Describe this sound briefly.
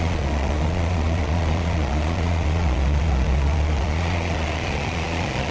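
Large log band sawmill machinery running with a steady low drone.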